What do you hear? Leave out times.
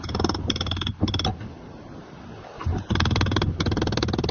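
Metal spoon scraping and clinking in a tin dish and against a small square steel box, with small steel self-tapping screws rattling as they are packed into it. The clinks and scrapes come in irregular clusters with short pauses between.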